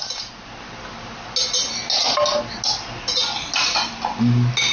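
Metal pot and utensils clinking and knocking, a run of sharp clinks starting about one and a half seconds in.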